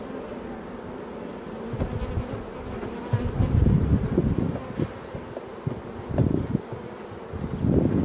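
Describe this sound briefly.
Honeybees buzzing steadily around an opened hive.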